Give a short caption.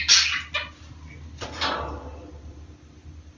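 Budgerigars chattering and warbling in fast, dense chirps, the breeding-season chatter of a mating pair.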